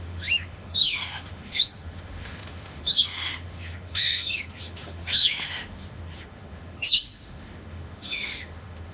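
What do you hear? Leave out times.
Caged pet birds calling.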